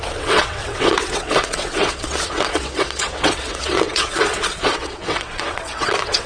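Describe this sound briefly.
Close-miked biting and chewing of a packed lump of shaved ice.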